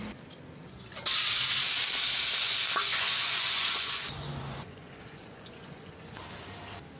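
Ground beef frying in hot oil in a Fire Disc cooker's steel pan and stirred with a wooden spoon: a loud sizzle starts suddenly about a second in, lasts about three seconds, then dies down to a quieter sizzle.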